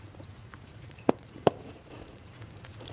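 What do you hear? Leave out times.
Lop-eared rabbit chewing banana close to the microphone.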